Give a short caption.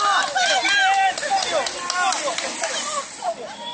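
Roadside spectators shouting encouragement to cyclists crossing the finish line, several voices calling out over one another.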